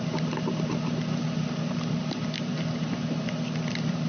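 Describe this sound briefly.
Campbell's dwarf hamsters nibbling seeds from a millet spray and moving over paper bedding: faint, irregular small clicks and crackles, over a low steady hum.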